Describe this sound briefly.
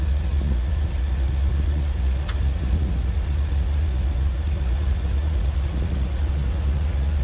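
GM Gen V L83 5.3-litre V8 idling steadily with an even, low rumble.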